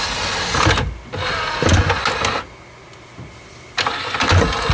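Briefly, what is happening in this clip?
Pioneer CLD-V850 laserdisc player spinning a disc on a worn spindle grip ring.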